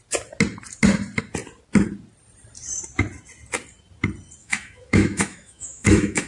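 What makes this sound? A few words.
fork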